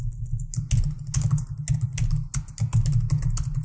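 Fast typing on a computer keyboard: a quick, uneven run of key clicks, picking up just under a second in, over a steady low hum.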